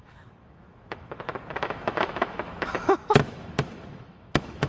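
Aerial fireworks display: a fast run of crackling pops, then several loud bangs of bursting shells from about three seconds in. Near the end a long falling tone sets in.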